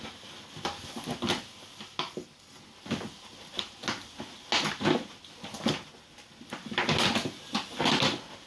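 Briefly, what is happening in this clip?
A small dog nosing and burrowing into a large, emptied dog-food sack, which crinkles and rustles in irregular bursts.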